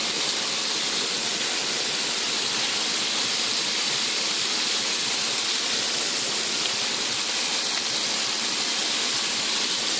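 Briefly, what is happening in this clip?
Vegetable skewers frying in hot oil in a pan, a steady sizzle.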